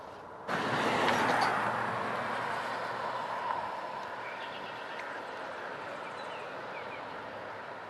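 Rushing noise of a passing road vehicle. It starts abruptly about half a second in, is loudest over the next second and fades slowly through the rest.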